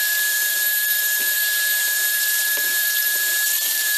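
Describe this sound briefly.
Vacuum cleaner running with a steady high whine over a rushing hiss as its nozzle cleans sawdust off small wooden pieces. Its pitch rises briefly a few times.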